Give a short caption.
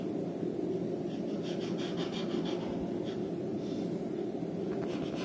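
Pencil scratching on drawing paper in several short runs of strokes, over a steady low hum.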